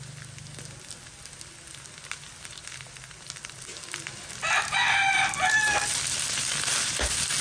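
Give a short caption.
Garlic fried rice with egg sizzling in a hot metal wok as a metal spatula stirs and scrapes it, with many clicks of the spatula against the pan.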